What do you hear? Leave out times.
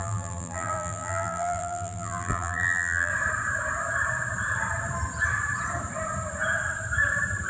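A pack of hunting hounds baying on a running chase, many voices overlapping.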